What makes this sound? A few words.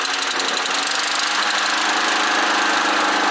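lawn mower engine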